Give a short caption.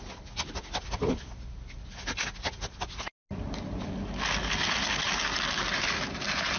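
Slime being squished, pressed and pulled by hand: quiet sticky crackling and squelching, full of small sharp pops and clicks. The sound breaks off abruptly between short clips of different slimes: a glossy swirled slime, a clear green glitter jelly slime, and a bead-filled floam slime.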